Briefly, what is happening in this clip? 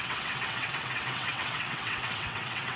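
Warping machine running steadily, winding nylon warp yarn onto a beam: a fast, even mechanical clatter over a low hum.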